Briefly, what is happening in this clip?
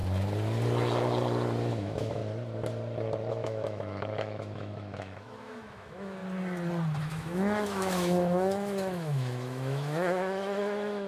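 Rally cars driving flat out one after another, their engines revving high, the pitch climbing and dropping again and again through gear changes and lifts.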